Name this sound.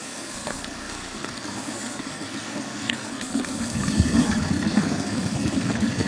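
scuba bubbles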